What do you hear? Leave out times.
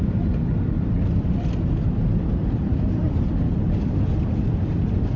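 Steady low hum of an Airbus A380's cabin while it is parked at the gate.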